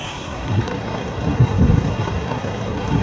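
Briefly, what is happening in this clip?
Volvo tow truck's diesel engine idling steadily.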